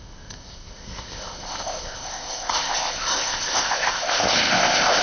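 Tall grass swishing and crunching as a dead boar is dragged through it by a leg, with footsteps; the rustle builds and grows louder, with a couple of sharper crunches near the end.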